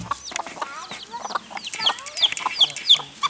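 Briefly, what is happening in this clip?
Icelandic chicken chicks peeping in many short, high chirps, with their mother hens clucking low now and then and scratching and rustling in dry leaf litter.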